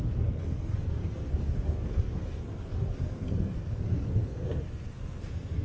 Thunder - near and distant rumblings